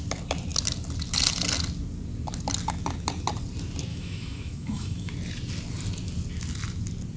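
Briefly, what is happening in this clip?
Dry rice being spooned off paper plates and poured into empty plastic water bottles.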